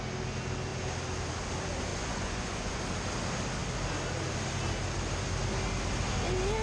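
Steady rumble and rush of a cruising tour boat under way: its engines running and the wake water churning.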